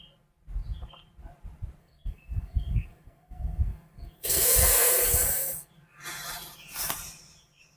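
A man's loud breathing: one long, hissing breath out about halfway through, then a weaker breath and a short sharp one near the end. Soft bumping and rustling comes from a baby monkey moving about on his chest.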